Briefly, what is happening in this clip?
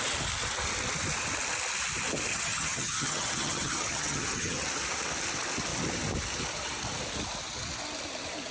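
Steady rush of flowing water in a garden's ponds and channels.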